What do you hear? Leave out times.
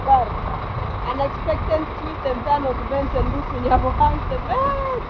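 Idling trucks and buses in a stalled traffic jam.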